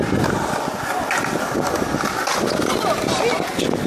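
Skate wheels rolling on concrete, loud at first and fading just after a sharp clack, followed by scattered clacks and knocks from skates and boards. Children's voices in the background.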